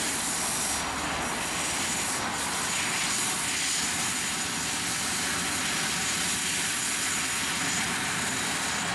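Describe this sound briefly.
Boeing 737-300's CFM56 turbofans running with a high whine.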